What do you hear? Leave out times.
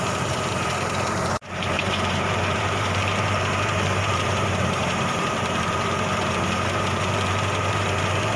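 Tractor-driven wheat threshing machine running steadily at working speed, a loud continuous engine and machine hum, while grain pours from its outlet chute.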